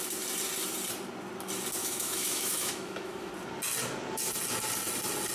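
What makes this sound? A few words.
welder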